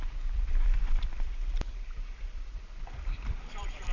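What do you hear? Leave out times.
Gusting wind buffeting an action camera's microphone aboard a fishing boat at sea, a loud, uneven low rumble.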